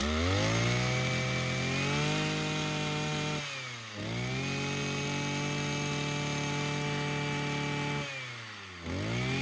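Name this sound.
brush cutter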